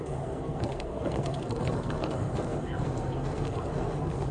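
Car driving slowly, heard from inside the cabin: a steady low engine and tyre rumble from rolling over a brick-paved street, with a few light clicks about a second in.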